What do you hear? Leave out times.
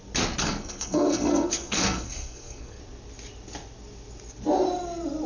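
A dog barking and whining in several short bouts.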